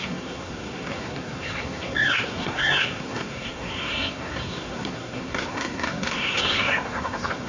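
A bird calling twice, two short arching chirps about half a second apart, over a faint background with light rustling and clicks in the second half.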